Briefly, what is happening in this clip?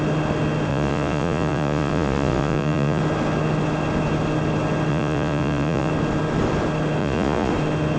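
Onboard sound of a Skywalker FPV plane's electric motor and propeller running at a steady cruise throttle: a constant pitched hum that does not change, with wind rushing past the airframe.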